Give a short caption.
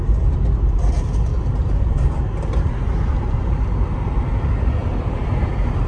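Road and engine noise of a car heard from inside as it pulls away from a stop.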